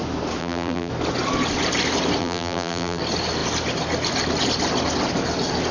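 Underwater plasma cutter slicing steel plate on a water table: a hissing, bubbling churn of water around the arc, which grows louder about half a second in and flickers unevenly.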